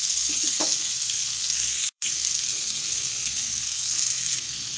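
Chopped onions frying in hot desi ghee in a pan with cumin, fennel and green chillies: a steady sizzle, breaking off for an instant about two seconds in.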